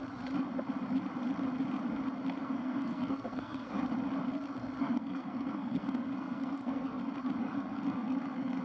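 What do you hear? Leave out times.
Riding noise picked up by a camera mounted on a racing bicycle: a steady drone of tyre, road and wind noise as the bike rolls along with the group.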